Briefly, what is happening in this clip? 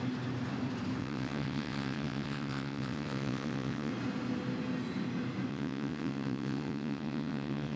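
Double-stack intermodal freight train's well cars rolling past, a steady rumble of steel wheels on the rails.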